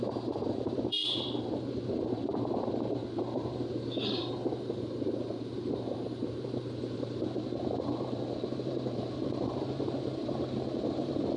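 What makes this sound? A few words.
vehicle horn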